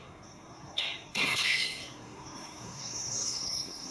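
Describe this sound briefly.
Hammer striking and breaking glass on cobblestones: several sharp blows with glass clinking.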